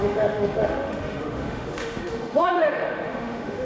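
Voices calling out in a large echoing hall, with a sharp knock about halfway and one loud, drawn-out shout just after it.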